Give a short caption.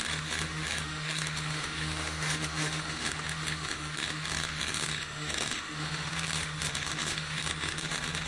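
A motor running steadily close to the microphone: a constant hum with a rough, rapid rattling buzz over it, unchanged in pitch.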